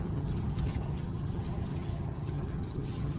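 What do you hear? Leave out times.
Insects trilling steadily at one high pitch, over low rustling and handling noise.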